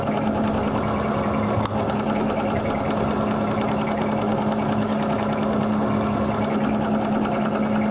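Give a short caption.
Milling machine spindle running steadily under load as a twist drill bores into a metal chuck backing plate, a constant machine drone with a strong low tone.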